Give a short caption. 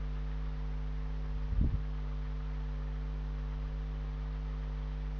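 Steady electrical hum with several overtones, the background of a desk recording.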